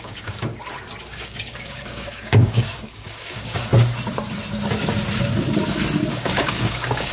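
Hands sloshing beef short rib pieces about in a steel bowl of soaking water, with a sharp knock about two seconds in. About three seconds in, a kitchen tap starts running in a steady stream onto the meat as it is rubbed and rinsed in the bowl.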